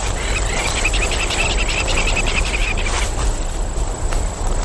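Bush insects trilling in a rapid, high-pitched pulsing chorus that stops about three seconds in, over a steady low rumble.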